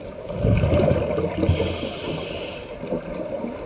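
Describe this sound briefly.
Scuba diver breathing through a regulator underwater: a hiss on each inhale.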